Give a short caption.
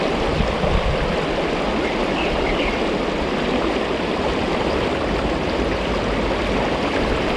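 Shallow river water running and gurgling, a steady rushing noise.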